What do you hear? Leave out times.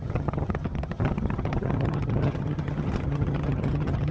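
Polaris 570's single-cylinder engine running steadily under way on a trail, with wind buffeting the microphone.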